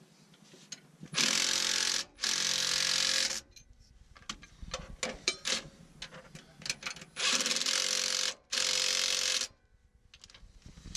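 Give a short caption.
Cordless impact wrench hammering nuts tight on bolts that clamp steel fish plates around a snapped leaf spring.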